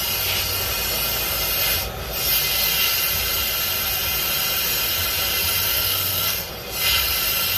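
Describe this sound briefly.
Gas torch burning with a steady roar, its flame aimed into a two-stroke expansion-chamber exhaust to burn out carbon buildup.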